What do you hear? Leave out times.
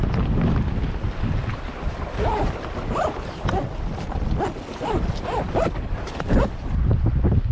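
Wind buffeting the microphone over the rush of a shallow, rippling river, with a few sharp knocks and splashes.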